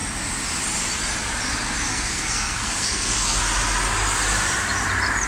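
Outdoor street ambience: a steady low rumble of distant traffic with a few faint bird chirps in the middle.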